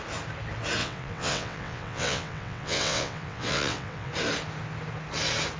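A woman's nose puffing short breaths into a tissue held over it, about seven in a row at roughly one a second: light sniffs and small nose blows, with little mucus to clear.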